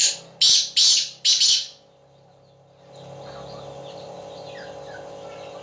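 Caged black francolin (kala teetar) calling: four loud, harsh, grating notes in quick succession in the first two seconds. A steady low hum and faint chirps sound behind it.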